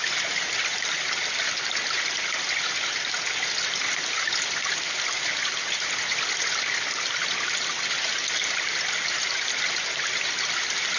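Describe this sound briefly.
Water dripping and trickling down a moss-covered timber crib wall.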